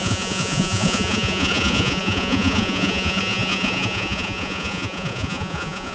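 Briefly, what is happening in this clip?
Siemens Desiro City Class 707 electric multiple unit running into the platform and slowing to a stop.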